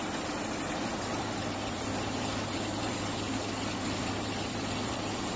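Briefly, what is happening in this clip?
Plasser ballast cleaning machine running and digging out and cleaning the track ballast: a loud, steady mechanical noise with a constant low hum underneath.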